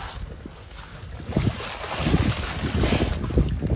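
Wind buffeting the microphone: a gusty low rumble that dips about a second in and builds up again.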